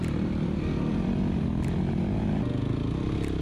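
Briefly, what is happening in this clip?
Dirt bike engines running steadily at low trail speed: the near one is the Yamaha WR250F's 250cc four-stroke single, with other bikes ahead on the trail.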